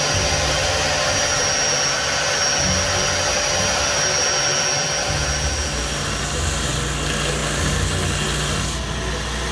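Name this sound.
belt grinder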